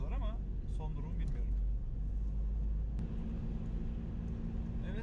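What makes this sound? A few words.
car interior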